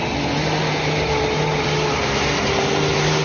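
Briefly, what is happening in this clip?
Diesel engine of a loaded Hino medium-duty truck working hard under load up a steep, broken dirt climb.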